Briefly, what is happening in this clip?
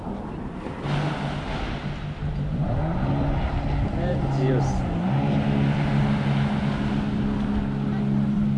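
Jet ski (personal watercraft) engine running.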